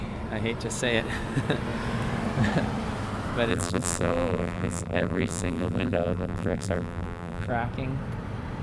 Downtown, Calgary, AB, Canada - King Eddy - Tear it down
This is my Village
Tomas Jonsson
9 April 2012, 10:11